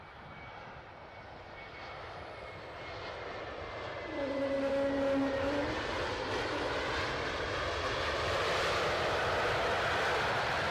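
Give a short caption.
Airbus A321 airliner's jet engines during touchdown and landing rollout, growing louder.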